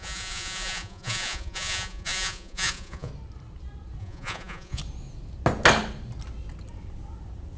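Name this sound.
drill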